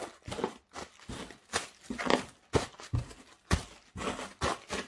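Packing material being handled and pulled from a parcel: irregular crinkling and rustling with several sharp handling noises.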